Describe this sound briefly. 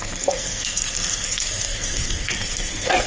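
Ghee tadka sizzling in a small tadka pan on a gas burner: black mustard seeds crackling and curry leaves spluttering in hot ghee, a steady hiss with fine pops.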